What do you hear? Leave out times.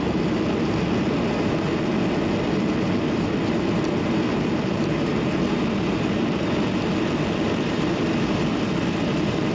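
Boeing 737-800's CFM56 jet engines running, heard inside the passenger cabin as a steady noise while the airliner rolls along the ground.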